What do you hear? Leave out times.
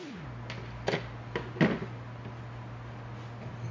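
Several sharp metal clicks and clinks as a GNSS antenna's magnetic base plate is lifted off its unscrewed mount and the plate and a small screwdriver are set down on a table.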